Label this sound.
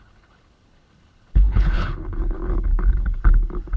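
drone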